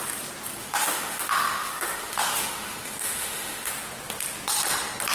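Celluloid-type table tennis ball clicking on the table and the paddles in a blocking rally, about two to three sharp hits a second, each with a short ring. The player is returning the ball with a long-pimpled rubber, blocking with the blade face pressed down.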